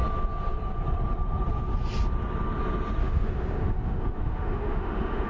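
Airbus A321neo's Pratt & Whitney PW1100G geared turbofan engines running at taxi power. They give a steady high whine over a low rumble.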